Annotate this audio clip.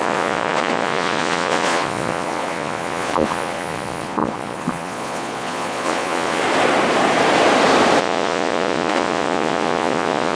Ocean waves washing up on a Rocky California beach.